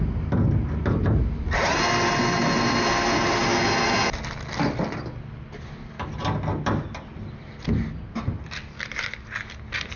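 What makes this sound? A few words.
drill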